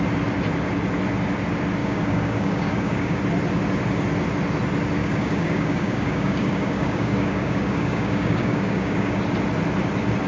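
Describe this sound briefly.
A steady low engine drone with a constant wash of noise, unchanged throughout, and faint indistinct voices beneath it.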